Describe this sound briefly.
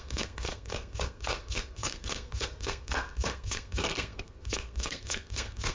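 A tarot deck being shuffled by hand.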